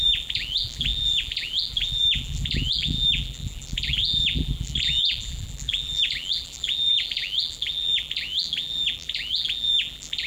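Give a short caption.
Scarlet-backed flowerpecker calling: a steady, unbroken run of sharp, high chip notes in quick short groups, repeating over and over.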